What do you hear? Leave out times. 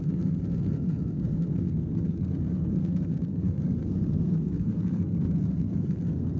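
Jet engine and airflow noise of a Boeing 737 heard inside the cabin.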